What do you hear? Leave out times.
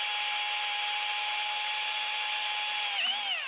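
Electric drill running at a steady whine while drilling a bolt hole through the side of a metal pipe into an aluminum fitting.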